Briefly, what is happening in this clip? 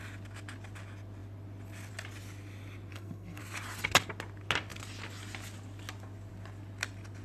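Paper pages of a thick recipe book being turned and smoothed by hand: soft rustling with a few sharp flicks.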